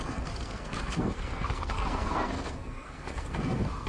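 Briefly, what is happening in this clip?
Downhill mountain bike descending a dirt trail: tyres running over dirt and roots while the chain and frame rattle in a constant, irregular clatter of knocks over the bumps.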